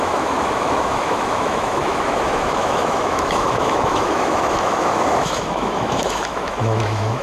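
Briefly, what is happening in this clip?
Shallow stream running over stones and gravel: a steady noise of rushing water, with a few faint sharp clicks.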